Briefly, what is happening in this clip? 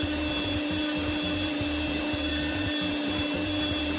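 CNC milling machine spindle running with a small end mill cutting aluminium: a steady machine hum with a constant pitched whine and fainter high tones above it, unchanging at a constant level.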